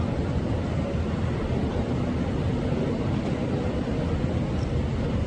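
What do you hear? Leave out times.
Steady low rumbling background noise, even throughout, with a few faint high ticks.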